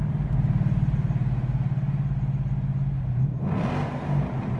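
Ford Mustang GT's 5.0-litre V8 running steadily under way through a road tunnel, heard from inside the cabin. A brief rush of noise comes about three and a half seconds in.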